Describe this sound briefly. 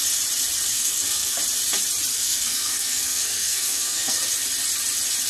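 Bathroom sink tap running steadily, with a few faint small clicks and knocks from handling things at the sink.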